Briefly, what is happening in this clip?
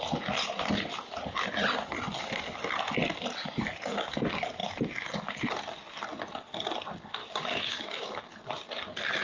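Meat grinder mincing tomatoes and peppers: wet squelching and crunching as the pulp is forced through the plate.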